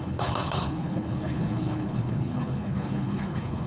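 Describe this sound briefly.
Silicone spatula scraping cake batter out of a bowl into an aluminium tube pan: two brief scrapes early.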